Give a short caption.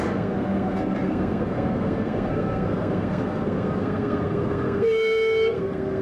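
Train running, heard from inside the driver's cab.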